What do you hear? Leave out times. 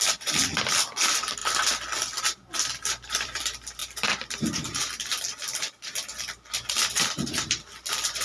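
Handling noise: irregular light clicks and scratchy rustles as gold bangles are picked up and moved about on sheets of paper, with a few soft low bumps.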